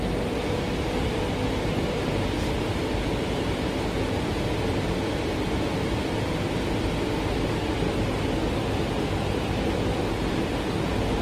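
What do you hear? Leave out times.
Two coupled Indian Railways diesel locomotives running steadily as they shunt a single coach past, their engines giving a continuous low rumble with a steady droning note.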